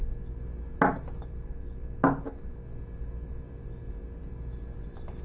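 Two sharp knocks about a second apart during knife-whittling of a small basswood figure, with a few faint ticks near the end.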